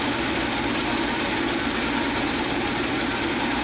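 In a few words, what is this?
film projector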